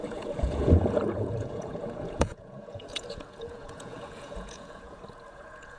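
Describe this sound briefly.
Underwater sound picked up through a Canon G11's waterproof housing: water swishing and gurgling, scattered sharp clicks and a steady low hum.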